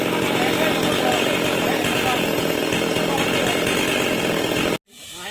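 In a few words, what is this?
chainsaw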